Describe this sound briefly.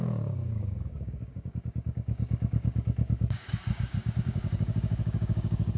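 Kawasaki Ninja 250's parallel-twin engine through a Yoshimura aftermarket exhaust, revved repeatedly with the bike standing still. The pitch rises and falls sharply with each throttle blip, and the engine settles to a steady idle between bursts of revving.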